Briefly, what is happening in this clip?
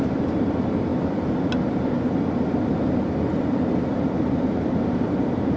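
Airliner cabin noise in flight: a steady, even drone, strongest low in pitch.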